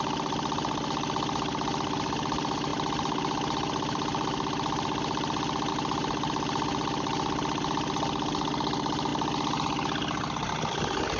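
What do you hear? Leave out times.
Yamma 12 hp single-cylinder air-cooled diesel engine running steadily with a knocking diesel beat.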